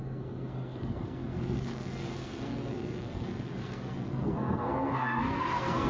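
2014 Audi R8 V10 Plus's 5.2-litre V10 running on a race track as the car corners, its note steady at first, then rising and growing louder from about four and a half seconds in as the car comes past.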